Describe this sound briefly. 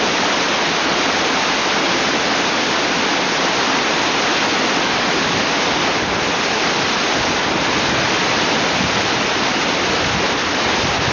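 Whitewater river rapid rushing: a steady, unbroken roar of churning water.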